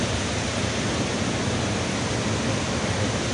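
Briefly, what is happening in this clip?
Waterfall of heavy, muddy floodwater pouring over a stone weir and churning in the pool below: a loud, steady rush that does not let up.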